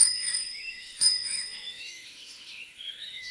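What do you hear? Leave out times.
A chorus of songbirds chirping and trilling.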